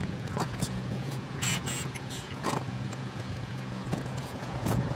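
Hand tools clicking and clanking on the metal rear axle nut of an RC dirt bike as the wheel is worked loose: a handful of sharp clicks a second or so apart and one short scrape, over a steady low hum.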